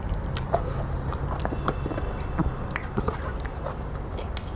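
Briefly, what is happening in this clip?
Close-miked eating: wet mouth clicks and smacks of chewing, with fingers squishing and scraping food across a stainless steel plate. A steady low hum runs underneath.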